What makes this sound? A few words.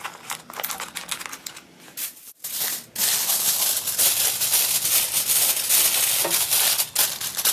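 aluminium foil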